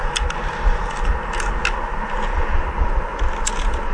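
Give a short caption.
Low steady rumble of wind on the microphone, with scattered light clicks and scrapes of gear being handled.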